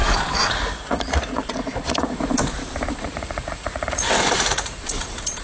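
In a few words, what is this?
fishing reel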